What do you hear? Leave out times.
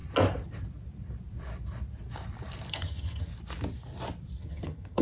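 Plastic blister packaging being cut open and its cardboard backing torn away: irregular crackling of stiff plastic and ripping of card, with scattered sharp clicks.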